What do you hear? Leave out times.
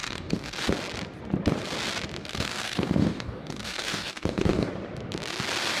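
Aerial fireworks going off: a rapid, irregular string of bangs mixed with repeated spells of crackling.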